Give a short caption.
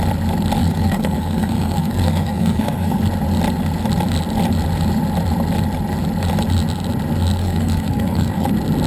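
Wind buffeting a GoPro's microphone on a moving road bike: a steady, loud, low rumble.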